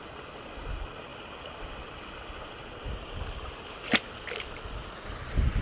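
Creek water running steadily, with gusts of wind rumbling on the microphone, strongest near the end. Two sharp clicks come in quick succession a little past halfway.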